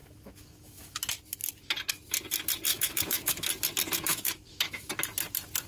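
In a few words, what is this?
ratchet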